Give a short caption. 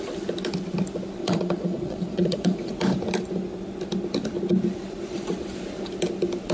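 Irregular clicks and light taps, like small parts and hand tools being handled on a workbench.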